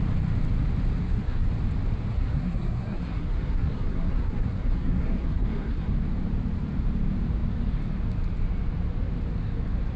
Regent Taipei, Taipei City - in the Plaza
in the Plaza, Environmental sounds, Traffic Sound, Motorcycle Sound, Pedestrians on the road, Binaural recordings, Zoom H4n+ Soundman OKM II
Zhongshan District, 晶華酒店